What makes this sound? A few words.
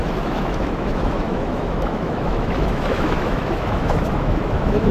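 flowing water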